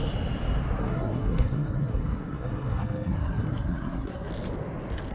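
Steady low rumble of wind buffeting the microphone, with scattered light clicks and rustles of handling.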